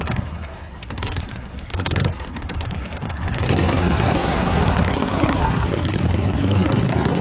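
Several motorcycle engines starting and revving with a rapid popping, then a group of motorcycles pulling away together, growing louder and steadier from about three and a half seconds in.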